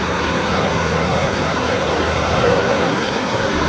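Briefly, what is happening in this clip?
Kubota M6040SU tractor's diesel engine running steadily under load while it drives a rear rotary tiller through wet paddy mud.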